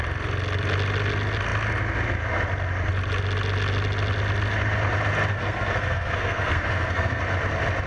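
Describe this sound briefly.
Motorcycle engine running steadily at cruising speed, heard from a camera on the moving bike, with steady wind rush over it.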